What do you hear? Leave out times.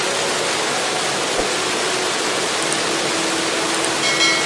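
Steady rush of white water from a small stream cascading over boulders.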